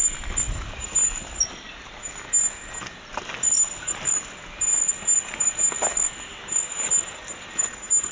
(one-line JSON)
{"title": "Marina, Zaton, Croatia - (787 BI) Squeaking cart", "date": "2021-05-22 15:38:00", "description": "Binaural recording of a squeaking cart used to transport baggage from parking to the boats.\nRecorded with Sennheiser Ambeo Smart Headset on iPhone 12 pro, app: Twisted Recorder.", "latitude": "43.78", "longitude": "15.83", "altitude": "9", "timezone": "Europe/Zagreb"}